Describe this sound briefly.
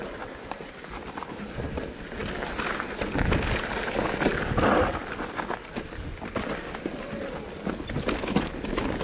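Mountain bike riding fast down a dirt forest trail: tyre rumble over dirt and roots with wind buffeting the microphone, swelling and fading with speed, and the bike rattling with frequent clicks and knocks.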